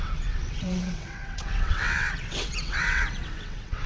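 A bird calling twice, about a second apart, over a steady low rumble.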